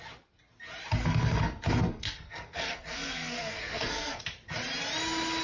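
Cordless drill driving screws into a wooden shiplap ceiling to mount a light fixture. Light clicks come first. About a second and a half in the motor starts, running in short spurts with its whine changing pitch, then holds a steady whine near the end.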